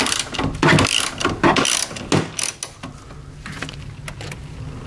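Socket ratchet clicking in quick runs as it backs out the 14 mm bolt of the battery hold-down bracket. The clicking stops about three seconds in.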